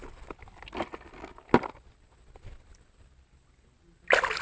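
Water splashing and trickling over a toy dump truck as it is washed clean, with scattered small knocks and one sharper knock about one and a half seconds in. Near the end the water starts to rush more steadily.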